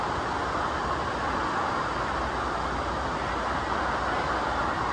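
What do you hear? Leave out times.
Steady rushing of churning pool water echoing through an indoor water park hall, an even wash of noise with no breaks.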